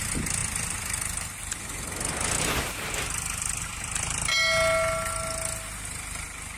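Tractor diesel engine running with a steady low rumble. About four and a half seconds in, a single bell-like metallic ring sounds and fades away over about a second and a half.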